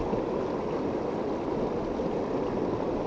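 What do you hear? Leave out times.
Shallow river rapids rushing over stones, a steady, even roar of water.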